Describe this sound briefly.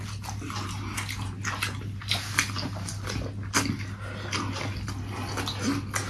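Close-up eating sounds: wet chewing, lip smacks and small bites, in many short irregular clicks over a steady low hum.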